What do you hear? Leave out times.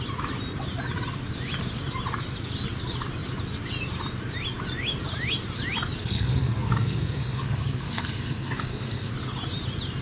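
Wild turkeys gobbling at a distance.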